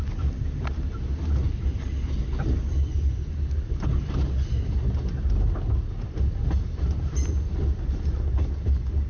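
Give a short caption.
KTM Senandung sleeper coach running at speed, heard from inside the carriage: a steady low rumble with irregular clicks and knocks from the wheels and coach body.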